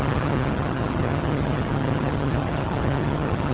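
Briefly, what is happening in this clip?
Car driving along a mountain road: a steady rush of road and wind noise, with a faint low engine hum underneath.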